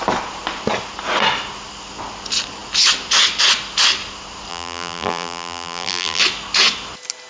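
Aerosol spray paint can spraying in short bursts, four quick hisses about three seconds in and three more about six seconds in. Before them come a few light clicks and one sharp tap.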